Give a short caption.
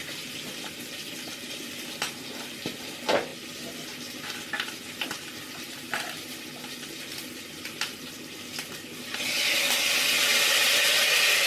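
Pork sizzling steadily in a pan, with scattered clinks and knocks of utensils and dishes.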